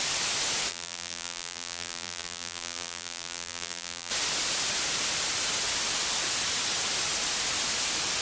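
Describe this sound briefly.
Loud, steady hiss of static-like white noise, strongest in the treble, with no tones or separate events.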